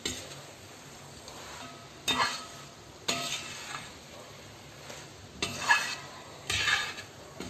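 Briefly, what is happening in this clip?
A metal spoon scraping and turning chicken pieces through onion masala in a wide brass uruli, in about ten irregular strokes, some with a slight metallic ring. A low sizzle of the frying mix runs between the strokes.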